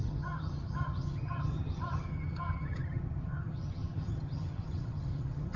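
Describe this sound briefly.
Birds calling over a steady low outdoor rumble.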